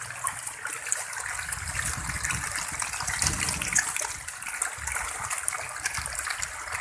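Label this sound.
fish splashing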